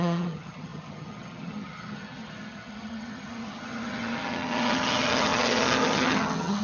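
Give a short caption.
Fiat Seicento rally car's four-cylinder engine driven hard along the stage, its note mostly held steady.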